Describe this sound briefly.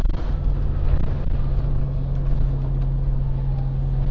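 Engine and drivetrain of a 2010 Orion VII NG transit bus, heard from inside the cabin as the bus runs.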